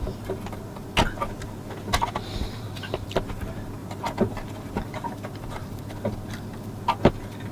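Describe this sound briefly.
Pliers clicking and scraping on the small metal tags of a toy truck's metal chassis as the tags are bent straight: faint, irregular ticks and taps, with a few sharper clicks.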